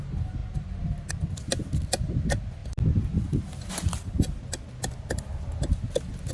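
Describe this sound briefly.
A heavy cleaver-style knife chopping and scraping into tree bark.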